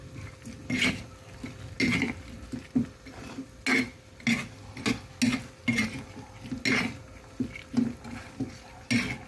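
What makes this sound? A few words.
ladle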